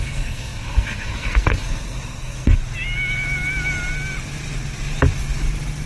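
Off-road side-by-side buggy driving: a steady low engine drone with several sharp knocks. A high, slightly wavering call about a second and a half long comes near the middle.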